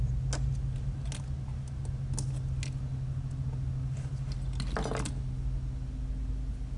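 Light clicks and clinks of small drone parts and wiring being handled by hand, with a louder clatter about four and a half seconds in as the quad is lifted and turned. A steady low hum runs underneath.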